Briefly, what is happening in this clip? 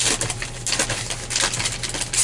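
Paper trading-card pack wrapper crinkling and tearing as it is handled and opened by hand, in irregular crackles.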